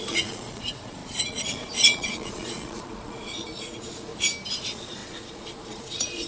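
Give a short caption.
Light, irregular metallic clinks and scrapes from a small metal-handled brush knocking against the bore and port edges of an aluminium two-stroke motorcycle cylinder while layout bluing is brushed into the ports.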